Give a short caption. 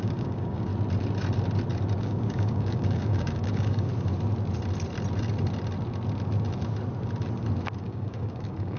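Car driving at steady speed, heard from inside the cabin.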